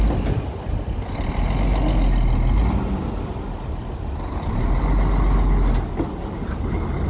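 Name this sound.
dump truck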